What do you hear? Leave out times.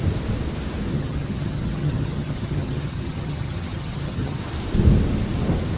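Thunder rumbling again and again over a steady hiss of rain, the loudest and sharpest peal coming late.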